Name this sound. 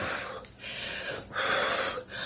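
blowing breath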